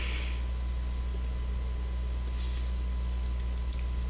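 A few faint computer-mouse clicks: one about one and a half seconds in, a couple a second later, and a small cluster near the end. Under them runs a steady low electrical hum.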